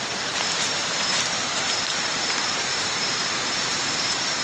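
An insect's steady high-pitched trill running unbroken over a steady background hiss.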